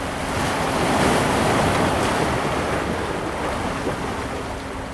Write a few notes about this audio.
Sound of the waves, There are large cargo ships on the sea, Zoom H2n MS+ XY